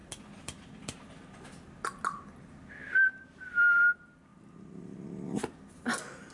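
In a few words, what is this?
whistling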